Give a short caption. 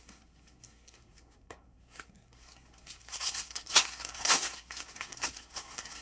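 Plastic wrapper of a Prizm basketball trading-card pack being torn open and crinkled by hand, in two bursts.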